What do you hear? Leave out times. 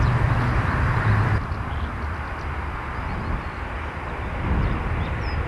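Outdoor rural background noise.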